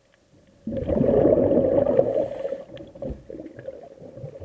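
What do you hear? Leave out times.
A diver's breathing heard underwater.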